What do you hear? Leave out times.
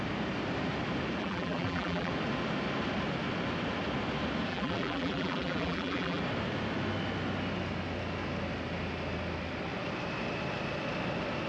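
Steady rush of wind on the microphone and road noise from a motorcycle at riding speed, with the Triumph's engine running underneath.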